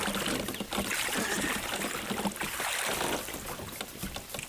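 Canoe sitting in a river with someone wading at its bow: water sloshing and splashing around the hull, with scattered knocks and clatter against the canoe.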